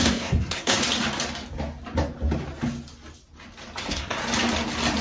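Hands working hair up into a bun close to the microphone: rustling and scratching in irregular bursts.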